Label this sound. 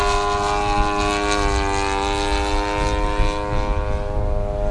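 model airplane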